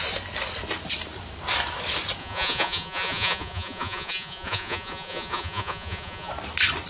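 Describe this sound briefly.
A person eating: wooden chopsticks click and scrape against a ceramic bowl while food is chewed, in many short, irregular clicks.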